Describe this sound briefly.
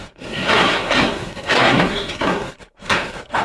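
Mechanical signal-box levers being thrown in the lever frame.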